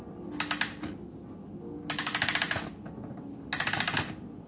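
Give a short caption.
Smiths Enfield mantel clock being wound with its key: three bursts of rapid ratchet clicks as the mainspring is wound.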